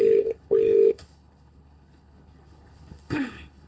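Australian telephone ringback tone through a smartphone's speaker: the double ring, two short steady beeps in quick succession, meaning the called phone is ringing and not yet answered. A brief falling sound about three seconds in.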